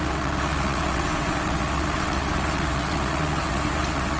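Diesel engines of two tractors, a Swaraj 855 and a Mahindra Arjun 605, running steadily at a constant pitch while hitched back to back for a tug-of-war pull.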